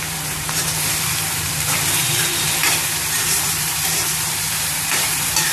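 Chopped cluster beans and onions sizzling in oil in a kadai, stirred with a steel spoon; the stirring picks up about half a second in, with a few sharp knocks of the spoon against the pan.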